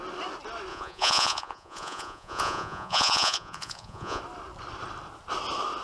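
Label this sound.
airsoft gun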